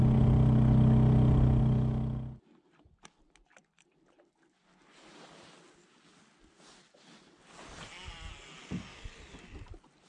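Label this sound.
outboard motor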